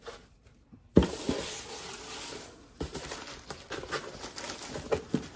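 A sharp knock about half a second in, then a steady rustle full of small crackles as a cardboard box packed with shredded paper filler is rummaged through.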